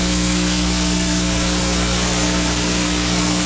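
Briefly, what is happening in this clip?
Steady hiss with a low electrical hum under it, unchanging throughout: the background noise of an analogue recording, with no other sound.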